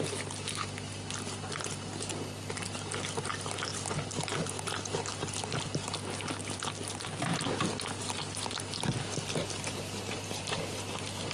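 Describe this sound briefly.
Shetland sheepdog mother licking and nibbling a newborn puppy still in its wet birth membranes: irregular wet licking and smacking clicks.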